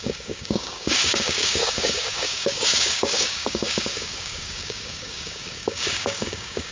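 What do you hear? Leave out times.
Wooden spoon stirring and scraping ground beef in a wok, with sharp clacks against the pan.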